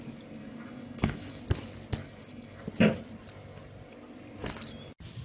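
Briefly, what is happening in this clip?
Two cats play-fighting, with light scuffling and a few small high jingles. One short animal cry.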